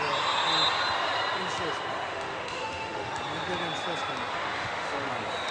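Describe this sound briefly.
Echoing gym din of a volleyball match: many overlapping voices of players and spectators, with repeated short high squeaks and a few sharp ball impacts on the hardwood court.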